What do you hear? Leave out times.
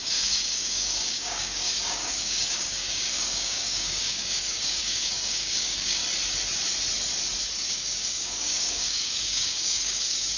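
Commercial steam cleaner's wand jetting steam onto the burner grates of a gas range: a steady hiss.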